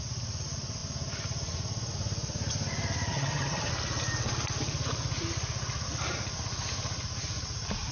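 A motor vehicle engine running steadily nearby: a low, rapidly pulsing rumble under a steady high hiss. A brief thin, high whistle-like tone sounds about two and a half seconds in, and a few sharp clicks break through.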